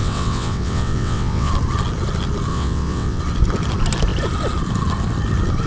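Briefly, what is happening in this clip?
Spinning reel being cranked, a steady whirring that rises and falls with each turn of the handle, over a low rumble of wind on the microphone.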